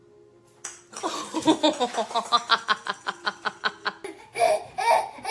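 Baby laughing, starting about half a second in with a rapid string of short belly-laugh pulses, then three louder laughs near the end.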